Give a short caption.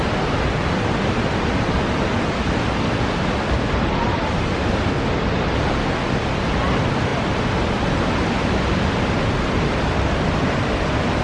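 Reichenbach Falls, a large alpine waterfall, heard close up: the water plunging down makes a loud, steady rushing noise.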